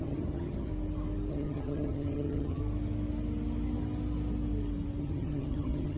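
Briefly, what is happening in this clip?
Scania K230UB bus heard from inside the cabin while under way: a steady engine drone with the whine of its ZF automatic gearbox.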